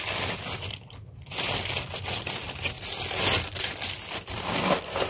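Thin clear plastic poly bag crinkling as it is handled and opened, with a brief lull about a second in.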